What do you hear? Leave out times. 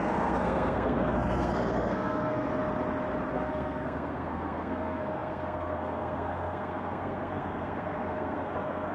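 Heavy-haul truck's diesel engine running as it slowly pulls a multi-axle trailer loaded with a house, with a steady whine over the engine noise.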